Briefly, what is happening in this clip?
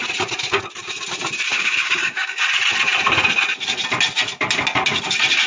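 Metal scraper blade scraping flaking paint and rust off a Honda CG125's steel fuel tank in quick repeated strokes, a loud rasping scrape with a high screech.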